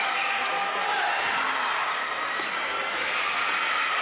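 Badminton doubles rally: rackets striking the shuttlecock a few times, with sports shoes squeaking on the wooden court floor, over the chatter of a busy hall.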